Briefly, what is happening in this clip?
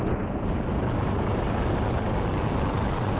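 Loud, steady noise of a hovering AgustaWestland AW139 search-and-rescue helicopter heard from directly beneath it at the cabin door: turbine and rotor noise mixed with rotor downwash buffeting the microphone.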